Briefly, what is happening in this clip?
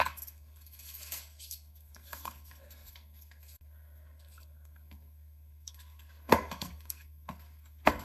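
Foil and paper wrapper crinkling and tearing as a bar of white chocolate is unwrapped.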